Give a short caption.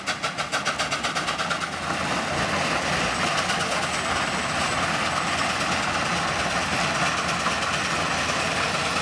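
Minneapolis steam traction engine working under load as it pulls a plow.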